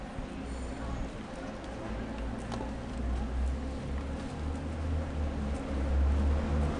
Soundscapes > Urban
City center street - Turin
Evening recording of a street in the center of Turin, with vehicles and people passing in the background. Recorded with a Zoom h1essential.